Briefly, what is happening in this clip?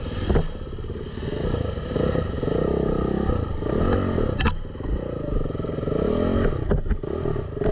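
Dirt bike engine running at a steady speed.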